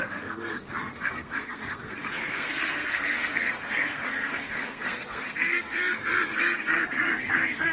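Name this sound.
duck flock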